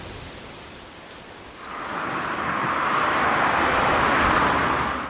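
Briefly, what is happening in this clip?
An outdoor rushing noise with no pitch.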